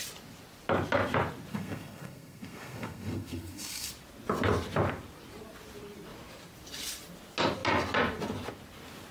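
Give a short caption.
Glued-up end-grain wooden strips knocking and clacking against each other and sliding on a wooden workbench as they are shifted into a pattern: scattered sharp knocks, several in quick pairs.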